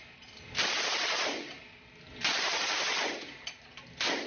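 Full-auto Thompson M1A1 submachine gun (.45 ACP) firing three bursts in a reverberant indoor range: about a second in, about two and a half seconds in, and a short one near the end, each trailing off in echo.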